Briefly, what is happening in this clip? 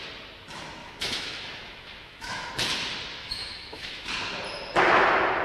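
A racket-sport rally in an enclosed indoor court.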